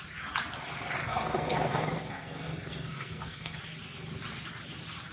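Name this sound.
water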